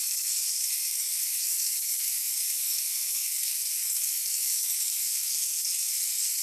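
Angle grinder with a wire wheel running steadily under load, scouring paint off a cast-iron bench-vise casting. It gives a steady high hiss with a faint low motor hum underneath.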